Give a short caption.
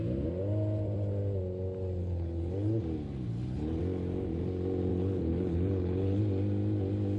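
Modified pulling garden tractor's engine revving in a few quick blips.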